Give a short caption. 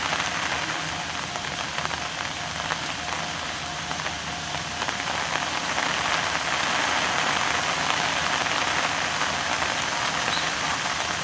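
Steady rain falling.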